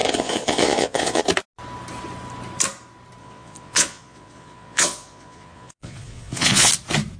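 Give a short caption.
Dense crunching and crackling as a knife cuts through a crumbly block with a flaky crust, its pieces breaking off.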